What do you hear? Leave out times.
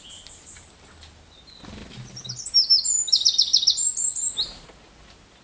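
Wild birds calling and chirping in short scattered phrases.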